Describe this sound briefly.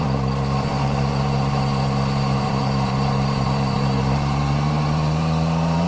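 Yamaha MT-09 Tracer's three-cylinder engine running through an Akrapovič titanium exhaust while riding.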